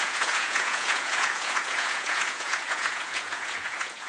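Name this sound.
applause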